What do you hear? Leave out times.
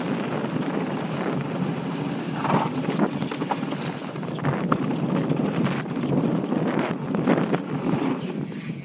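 Mountain bike riding fast down a dirt trail: steady rumble of tyres over dirt and rocks with the bike rattling and knocking over bumps.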